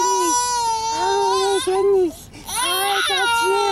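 A toddler squealing with laughter while being tickled: long, high-pitched held squeals, broken by a short pause about halfway through.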